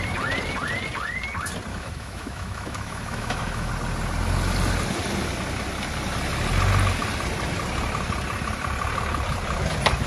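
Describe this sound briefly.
Heavy earthmoving machine's diesel engine running steadily.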